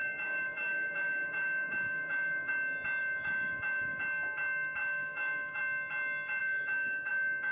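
Railroad grade-crossing bell ringing in an even rhythm of about two strokes a second while the crossing gates come down.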